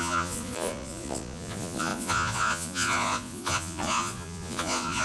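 A metal spoon stirring and scraping around a small metal pan of melted butter and oil sizzling on a gas flame, in repeated short strokes over a steady sizzle.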